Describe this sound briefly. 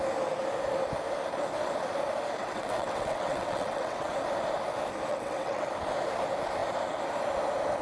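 Bernzomatic hand torch burning with a steady, unbroken hiss, its flame held on a refrigerator evaporator's solder joint to melt it out. The solder does not give way under this torch.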